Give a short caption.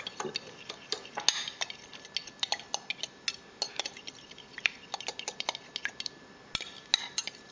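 A metal fork beating eggs in a glass bowl, the tines clicking rapidly and irregularly against the glass.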